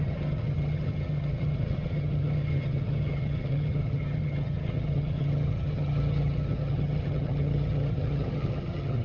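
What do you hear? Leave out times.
Can-Am Outlander 1000's V-twin engine running steadily under throttle as the ATV wades along a flooded, muddy trail.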